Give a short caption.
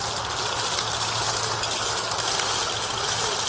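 Players' voices shouting at a distance, unintelligible, over continuous rustling and wind noise on a moving microphone.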